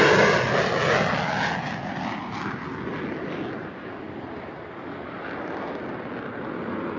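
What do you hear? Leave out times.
F-35A Lightning II fighter jets' single turbofan engines as the jets fly past, with a sweeping, phasing whoosh.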